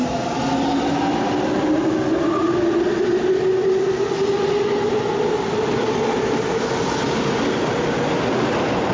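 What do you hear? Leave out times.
Tobu electric commuter train pulling out of the station and accelerating.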